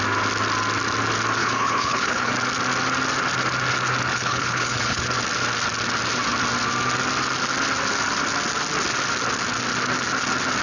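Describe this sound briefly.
Formula RP1 single-seater race car's engine running steadily at speed on track, heard from the open cockpit, with its pitch shifting slightly as the revs change.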